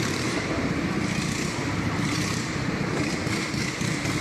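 Motorcycle engine running steadily inside the wooden drum of a Wall of Death.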